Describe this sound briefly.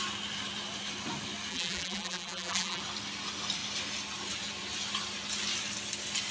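An engine running steadily.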